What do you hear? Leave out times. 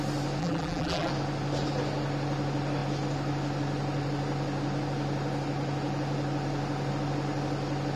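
Alexander Dennis Enviro 300 single-deck bus heard from inside the cabin.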